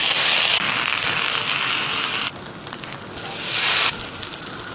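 Oily tomato basting sauce sizzling on a hot ridged grill pan. The sizzle is loud for the first two and a half seconds, eases off, then flares again briefly about three and a half seconds in as the rolled sandwich is pressed onto the ridges.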